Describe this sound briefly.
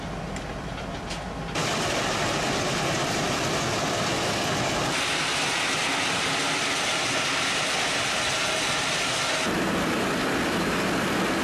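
Heavy rail track-maintenance machinery at work: a long train of ballast hopper wagons with conveyor belts moving slowly along the track, a steady rushing din of engines, wheels and moving gear. The sound changes abruptly several times.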